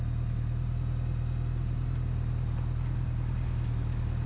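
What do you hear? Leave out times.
BMW K-series 'flying brick' motorcycle engine running at a steady, unchanging pitch.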